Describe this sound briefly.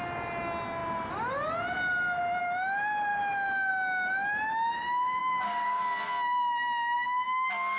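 Fire engine on an emergency run: its siren winds up steeply, holds a high wail.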